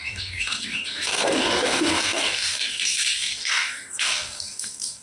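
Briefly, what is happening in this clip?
Birds calling over and over.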